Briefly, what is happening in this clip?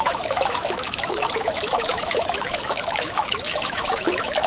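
Brook babbling: steady trickling water with many small gurgles.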